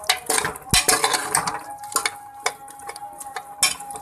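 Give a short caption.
A ladle scraping and knocking against the metal pressure cooker as okra and mutton curry is stirred while it is fried down until the water dries off. The scrapes come in irregular bursts.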